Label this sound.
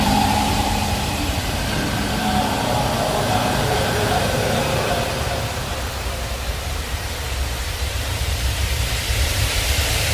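drone music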